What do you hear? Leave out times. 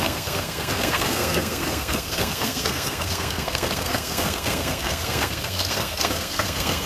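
Yamaha MT-09's three-cylinder engine running steadily at road speed, heard under heavy wind rush buffeting the on-bike camera's microphone.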